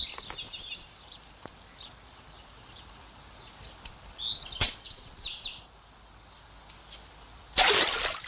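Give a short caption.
Small birds chirping and singing in several short flurries.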